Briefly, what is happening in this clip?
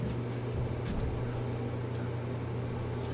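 Stones being set into place.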